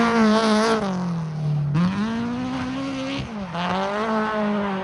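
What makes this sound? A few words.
race car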